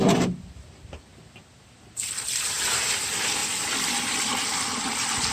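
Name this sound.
water pouring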